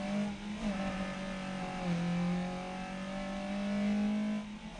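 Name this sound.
car engine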